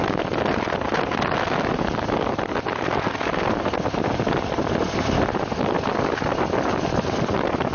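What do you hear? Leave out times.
2008 Harley-Davidson Fat Bob's V-twin engine running at road speed, mixed with steady wind rush on the microphone.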